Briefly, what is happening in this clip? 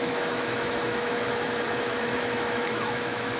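Canister vacuum cleaner with a powered floor head running steadily over carpet: a constant whine over rushing air.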